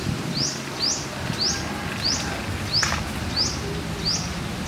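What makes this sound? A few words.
bird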